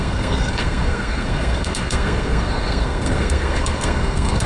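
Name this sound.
wooden spokes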